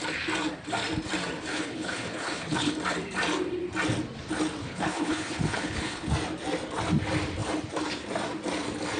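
Hand milking a Holstein dairy cow: alternating squirts of milk hit a metal pail in a quick, regular rhythm.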